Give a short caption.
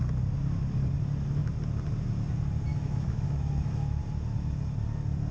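CFMoto UForce side-by-side's engine running under way on a gravel trail.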